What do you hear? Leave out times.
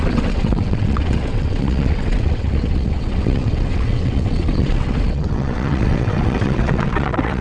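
Wind buffeting the action camera's microphone as a mountain bike rides fast down a dirt singletrack, with the tyres rolling over dirt and gravel and the bike rattling over bumps.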